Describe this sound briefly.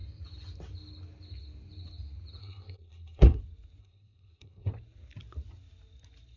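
Night insects chirping.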